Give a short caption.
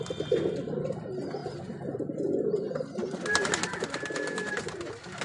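Several domestic pigeons cooing, their low, wavering coos overlapping one after another.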